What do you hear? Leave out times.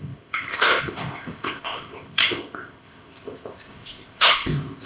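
Wet mouth sounds of eating fufu with ogbono (draw) soup by hand.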